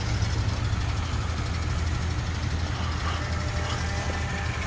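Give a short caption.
A 1988 Chevrolet Caprice's carbureted engine idling with a steady low rumble.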